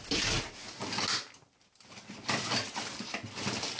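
Rummaging through a bag of toiletries: plastic bottles, tubes and packets rustling and knocking together. There are two louder clatters in the first second and a half, a short pause, then softer rustling.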